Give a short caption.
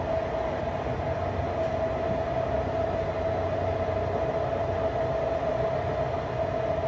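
Train heard from aboard, hauled by a TCDD DE 24000 diesel-electric locomotive: a steady running drone with a held mid-pitched tone over a low rumble.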